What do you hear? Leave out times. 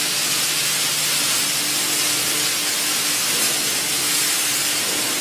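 Plastic washing line machinery running steadily in a factory hall: a constant, even hiss with a steady hum under it and no let-up.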